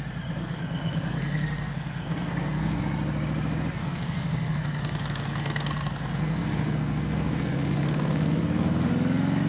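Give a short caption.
V-twin motorcycle engine running on the road, with wind noise over the microphone.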